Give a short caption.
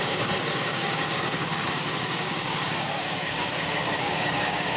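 2010 Ram 2500's 6.7 Cummins turbo-diesel idling in its warm-up "jet mode": the turbocharger is closed down and the exhaust gives a steady, jet-like whoosh and whistle over the diesel idle.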